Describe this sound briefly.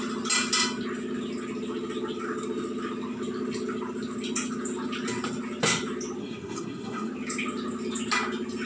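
Steady low hum with sharp clinks, like kitchenware knocking together.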